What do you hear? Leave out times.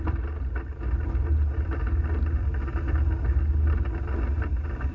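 Footplate noise of the Peckett & Sons industrial steam tank locomotive Ashington No.5 working under steam: a loud, steady rumble with the clatter of the running engine.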